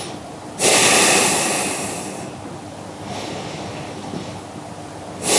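Slow, deep breathing as part of a relaxation exercise. A soft in-breath is followed by a louder out-breath about half a second in, which fades away over a second or so; another quiet breath comes near the end.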